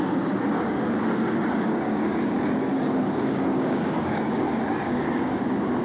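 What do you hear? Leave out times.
The V8 engines of a pack of BriSCA F1 stock cars running together at race speed, a loud, steady, continuous engine noise with no breaks.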